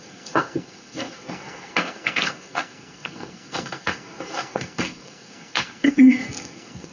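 Irregular light clicks and taps of a clear acrylic stamping block and a small plastic ink pad being handled on a cutting mat while a stamp is inked. The loudest knock comes near the end.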